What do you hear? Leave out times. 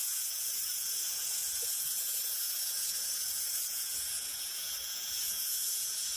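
Fiber laser welding head on a robotic arm welding a steel tube to a plate.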